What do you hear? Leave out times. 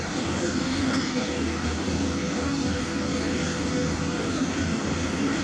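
Diesel engines of long-reach crawler excavators running steadily with a deep, even hum.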